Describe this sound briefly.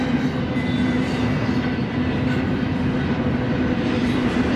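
Double-stack intermodal freight cars rolling past steadily: a continuous rumble of steel wheels on the rails with a steady low hum, and thin high squeals that come and go.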